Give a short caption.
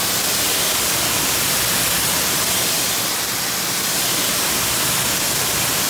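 Pressure washer wand spraying a fan jet of water onto a car's painted door panels to rinse them: a loud, steady hiss.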